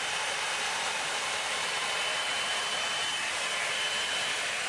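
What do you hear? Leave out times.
Drybar Double Shot oval blow-dryer brush running steadily, a rush of hot air with a thin steady high whine from its motor.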